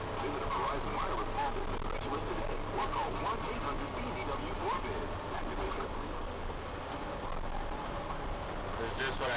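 Engine of a heavy snow-removal machine running steadily under load, heard loud from inside the cab as a constant low drone. Faint, indistinct voices sit underneath.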